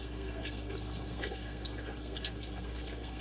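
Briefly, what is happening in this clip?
Wet eating sounds close to the microphone: a few short, sharp smacks and clicks at irregular intervals as a shrimp from a crawfish étouffée is eaten.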